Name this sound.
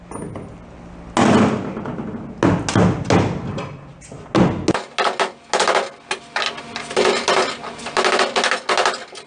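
hammer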